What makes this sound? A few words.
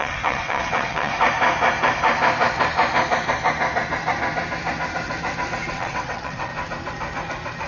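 model train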